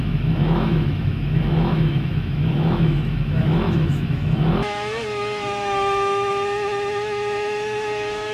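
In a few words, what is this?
motorcycle engine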